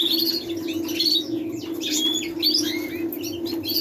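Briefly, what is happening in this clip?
Birds chirping in quick notes throughout, with wing flapping from a caged common blackbird at its bath, over a steady low hum.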